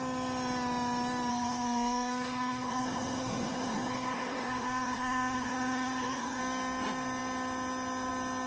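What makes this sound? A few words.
motor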